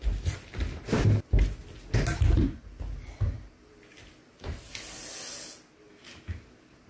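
Fruit and a plastic food container being set down by hand, a run of dull thumps and knocks, followed by a brief hiss about four and a half seconds in.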